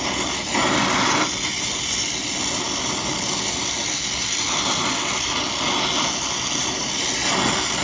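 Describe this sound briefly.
Brazing torch flame hissing steadily on a copper joint of a new liquid-line filter drier, over a steady mechanical hum.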